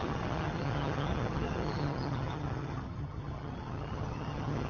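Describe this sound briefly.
Steady rumble of road traffic, with a few faint high chirps now and then.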